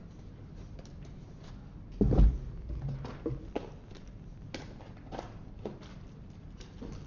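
A heavy thump about one and a half seconds in, followed by scattered light clicks and knocks.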